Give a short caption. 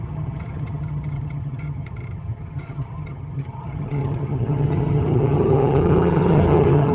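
Motorhome's diesel engine pulling up through the gears.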